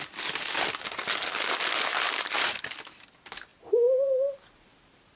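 Advent calendar wrapping crinkling as a small parcel holding a mini skein of yarn is unwrapped by hand, for about three and a half seconds. A brief hummed voice sound follows, rising then level, about three and a half seconds in.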